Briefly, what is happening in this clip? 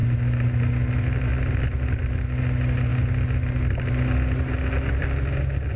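Motorcycle engine running at a steady cruising speed over a constant rush of wind.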